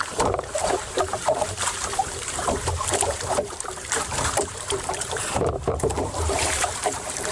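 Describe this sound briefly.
Wind buffeting the microphone and water slapping against a small outrigger boat, with a rumble that rises and falls, while a large saltwater spinning reel is cranked to bring in a fish on a deep jig.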